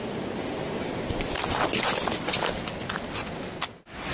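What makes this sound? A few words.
outdoor ambience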